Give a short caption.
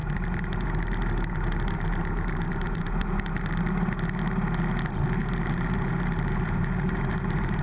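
Harley-Davidson motorcycle's V-twin engine running steadily while cruising at a constant speed, loud and unchanging throughout.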